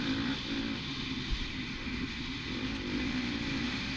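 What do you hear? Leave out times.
Motocross bike engine heard from the rider's helmet camera, revving up and dropping back again and again as the bike is ridden hard.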